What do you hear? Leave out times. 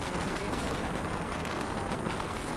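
Steady wind rush over the microphone while riding a Honda PCX scooter, mixed with the scooter's engine and tyre noise on the road.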